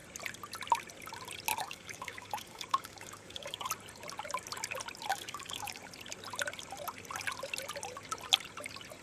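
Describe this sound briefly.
Shallow stream water trickling and gurgling over stones: a steady wash dotted with many small plops and bubbling sounds.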